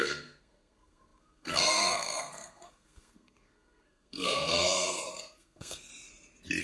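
A person belching loudly, four burps in a row with short pauses between, the second and third the longest.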